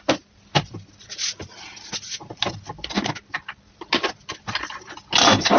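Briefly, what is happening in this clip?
Hand-cranked plastic rotary drum grater turning and shredding cheese.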